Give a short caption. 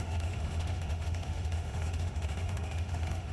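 Supercharged V8 of a Cadillac CTS-V coupe drag car.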